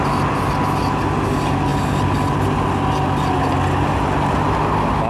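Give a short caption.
Hitachi EX15-1 mini excavator's diesel engine running steadily under load, with a steady high whine, as the boom pushes down and lifts the machine's tracks off the ground.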